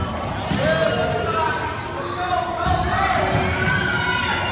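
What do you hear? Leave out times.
Live youth basketball in a large gym: a basketball bouncing on the hardwood floor amid many overlapping voices calling out.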